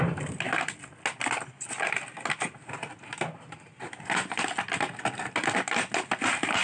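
Stiff clear plastic blister packaging crackling and crinkling as it is pried and pulled off its cardboard backing card, with a denser, louder run of crackles from a little past halfway.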